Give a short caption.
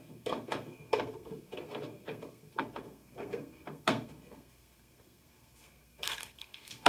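Hand screwdriver turning screws into a metal drive cage.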